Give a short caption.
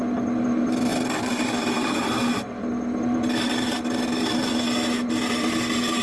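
Wood lathe running with a steady hum while a hand chisel is held against the spinning wooden cylinder, its cutting a scraping rasp that comes and goes over several passes.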